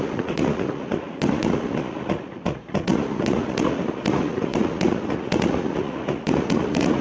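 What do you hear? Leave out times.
A 49-shot consumer firework cake firing its tubes in quick succession: sharp launch reports and shell bursts. It starts with a few spaced shots.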